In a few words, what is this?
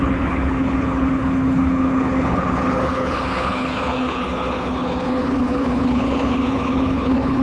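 freight train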